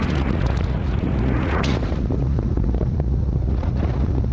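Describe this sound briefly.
Wind buffeting the microphone of a camera on a moving vehicle: a loud, steady low rumble.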